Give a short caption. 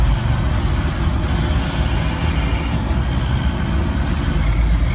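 Diesel engines of a farm tractor and a ten-wheel dump truck running together under load.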